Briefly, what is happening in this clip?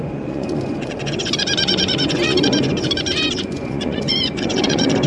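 Zebra finches calling: runs of quick, repeated nasal beeps.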